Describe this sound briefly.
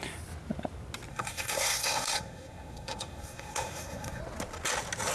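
Paper shop towel rustling and crinkling as an oil dipstick is wiped.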